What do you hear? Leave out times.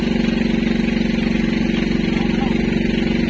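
A small engine idling steadily, with an even, rapid pulse.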